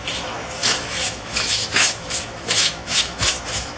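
A quick run of short, dry, scratchy rustles, about three a second, starting faint and growing somewhat louder.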